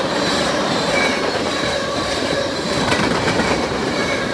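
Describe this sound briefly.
Freight cars rolling past close by: a steady rumble of wheels on rail with a constant squeal from the wheels and regular clicks as the wheels pass over rail joints.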